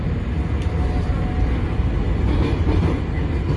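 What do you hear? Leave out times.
Bucharest Metro train running between stations, heard from inside the carriage as a steady rumble of wheels and running gear.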